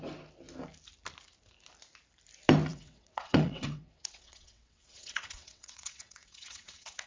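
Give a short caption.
Purple fluffy slime made of glue and shaving foam being pulled from a plastic cup, stretched and squeezed by hand. It gives irregular sticky crackling and tearing sounds.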